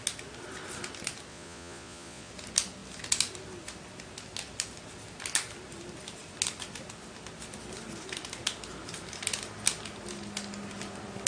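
Hard plastic pieces of a pineapple-shaped burr puzzle (Kong Ming lock) clicking and clacking irregularly as they are handled and pushed at.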